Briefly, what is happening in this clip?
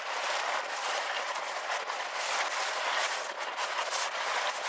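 Small outboard-powered boat running over choppy water: a steady rush of water and wind that swells and dips with the waves.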